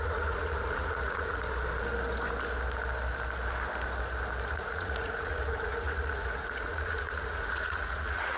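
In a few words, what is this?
background noise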